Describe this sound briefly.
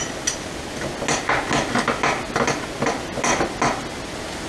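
Small metal clicks and taps as a hand tool works parts into a rebuilt starter motor's end housing: a couple of faint clicks.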